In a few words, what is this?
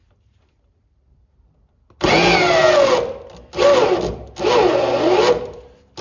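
air drill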